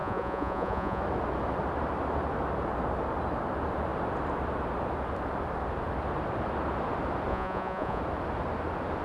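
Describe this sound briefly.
Small sea waves washing onto a sandy beach: a steady, even rush of surf with no single wave standing out.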